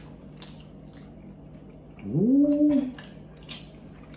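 Mouth sounds of eating crispy birria tacos: chewing and lip-smacking clicks. A little over two seconds in comes one hummed 'mmm' of enjoyment that rises in pitch and then holds for under a second; it is the loudest sound.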